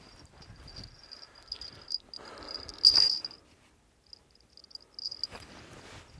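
Rustling and handling noise from the angler's clothes and fishing rod, with a sharp, louder sound about three seconds in as his hands lift. Under it a high, steady insect trill keeps coming and going.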